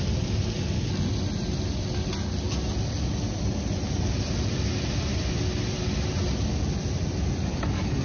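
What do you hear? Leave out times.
Seafood and vegetables sizzling on a hot steel teppanyaki griddle.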